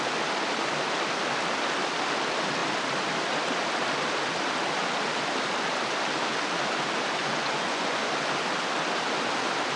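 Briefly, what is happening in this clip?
Steady rushing of river water over rocky rapids.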